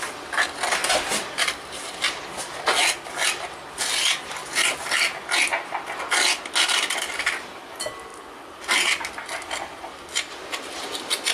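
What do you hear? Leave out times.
Metal spoon scraping the flesh out of a ripe avocado half.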